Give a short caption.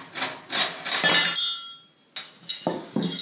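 Sheet-metal parts of a PC case being worked loose by hand.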